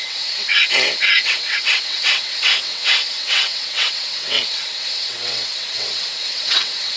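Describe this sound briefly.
Donkey braying.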